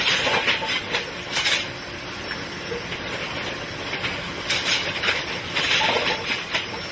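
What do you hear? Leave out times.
Track-renewal machine working along the rail: a steady machinery noise with irregular bursts of metallic clanking and noise coming and going, as it lays concrete sleepers and rail.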